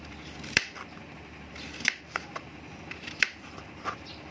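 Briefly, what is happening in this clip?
A kitchen knife cuts through peeled potatoes onto a plastic cutting board, making irregular sharp knocks.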